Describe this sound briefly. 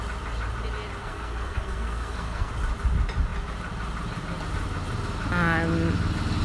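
A steady low mechanical hum, like a motor or engine running at idle.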